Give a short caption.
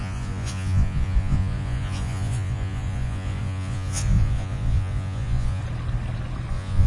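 Horizontal single-cylinder diesel engine of a two-wheel paddy hand tractor, fitted with a 'serigala' exhaust, running steadily. Water and mud slosh around its cage wheels in the flooded field, with a few sharp clicks.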